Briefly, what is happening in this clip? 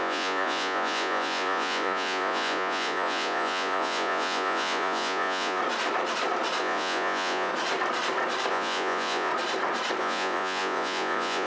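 1925 two-cylinder, 40 hp Brons ship's engine running steadily at an even speed, a fast, regular beat of its firing and valve gear.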